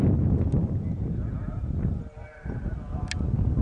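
Horse galloping on turf, heavy hoof thuds mixed with wind buffeting the microphone; the noise dips briefly after two seconds, when a short pitched call is heard, and there is a sharp click just after three seconds.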